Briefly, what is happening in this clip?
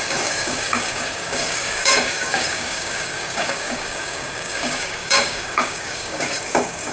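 Onion and ginger-garlic paste sizzling as it fries in oil in an aluminium pressure cooker, stirred with a metal spoon that scrapes and taps against the pot.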